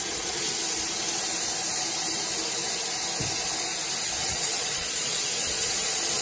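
Water streaming from a bathroom sink faucet into a plastic container, a steady splashing rush as the container fills.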